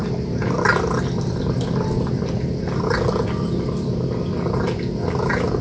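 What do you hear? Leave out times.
A cat eating wet shredded food from a metal bowl.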